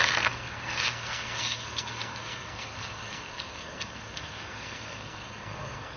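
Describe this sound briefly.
A steady insect chorus with a constant high whine throughout.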